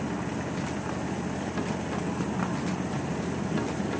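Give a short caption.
Large-scale Dash 9 model locomotive set with a gas engine and hydraulic drive running steadily under load, pulling a long train of loaded hopper cars: an even rumble of engine and rolling wheels on the rails.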